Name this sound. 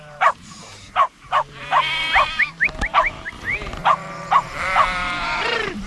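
sheep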